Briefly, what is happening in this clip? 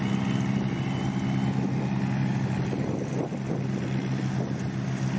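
Farm tractor engine running at a steady, even speed, with no revving.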